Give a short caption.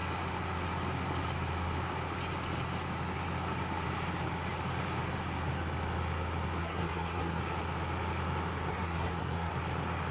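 A Fendt tractor's diesel engine runs as it drives across the site pulling a dump trailer.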